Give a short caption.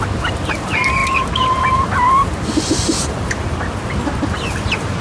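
Yellow golden pheasants clucking in their pen.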